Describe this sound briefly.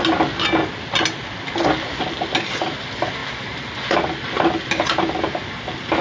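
Metal spatula scraping and knocking against a metal kadai while mashed boiled potato and masala are stirred and fried, over a steady frying sizzle. The strokes come irregularly, with a few sharper knocks against the pan.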